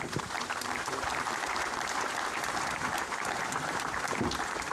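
A crowd applauding, many hands clapping. The applause builds over the first second and then keeps up steadily, with a single dull thump near the end.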